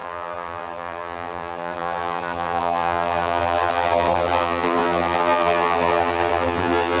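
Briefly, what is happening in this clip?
DB class 218 diesel-hydraulic locomotive hauling a double-deck regional train.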